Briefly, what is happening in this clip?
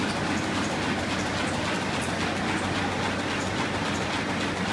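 Web offset printing press and its web stacker running steadily: a continuous mechanical clatter over a low hum.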